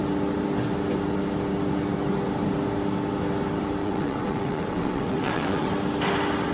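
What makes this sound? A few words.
CNC router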